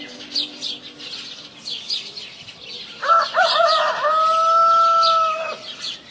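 A rooster crows once, starting about three seconds in and lasting a couple of seconds; the call wavers at first, then holds one steady pitch. Small birds chirp throughout.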